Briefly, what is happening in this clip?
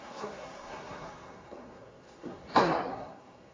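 A series of knocks and clunks.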